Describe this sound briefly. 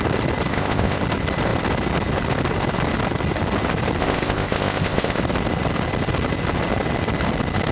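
Steady helicopter noise heard from aboard: a rapid, even rotor flutter over engine noise, with a thin steady whine.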